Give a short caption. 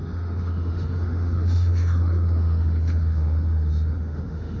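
Vehicle engine driving along a dirt track.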